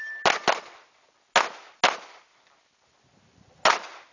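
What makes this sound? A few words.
gunshots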